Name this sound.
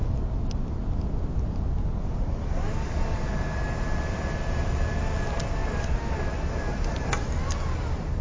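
chainsaw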